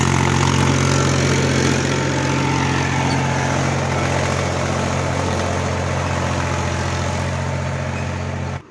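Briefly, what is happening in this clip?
Diesel farm tractor engine running steadily as the tractor tills dry ground with a cultivator.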